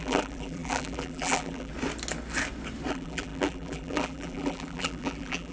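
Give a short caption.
Crunching bites and chewing of breaded deep-fried king prawns: the crisp coating cracks in irregular runs of crunches.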